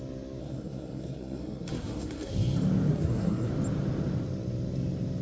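An engine running steadily, then throttled up about two seconds in: its pitch rises and it settles into a louder, steady higher-speed run.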